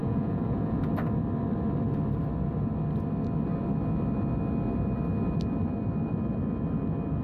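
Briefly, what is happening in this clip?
Airbus A319's CFM56 turbofan engine running steadily, heard inside the cabin at a window seat over the wing. It makes a loud, even low rush with faint steady whining tones above it.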